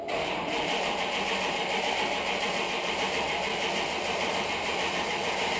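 Dodge Challenger's 440 Magnum big-block V8 on a cold start: the engine catches a moment in, then settles into a steady idle.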